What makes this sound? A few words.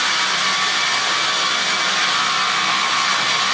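sawmill machinery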